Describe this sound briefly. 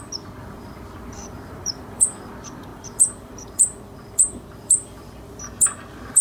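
Fledgling songbirds chirping in short, very high, sharp notes.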